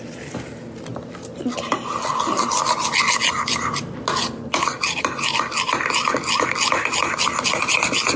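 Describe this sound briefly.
Metal spoon stirring and scraping against a bowl, mixing vinegar into thick hand soap and salt.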